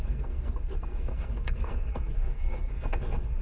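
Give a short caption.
Horse hooves clip-clopping as an Amish horse-drawn buggy rolls along, heard from inside the enclosed buggy, over a steady low rumble and scattered rattles and knocks of the carriage.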